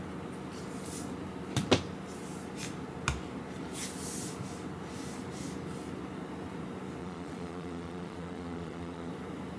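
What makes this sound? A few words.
knock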